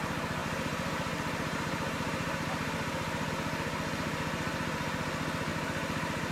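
Small engine running steadily at an even, rapid beat, the engine driving the water pump that drains the fish pond.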